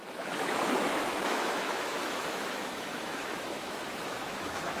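Ocean surf breaking and washing up a sandy beach, a steady wash of water and foam that fades in over the first second.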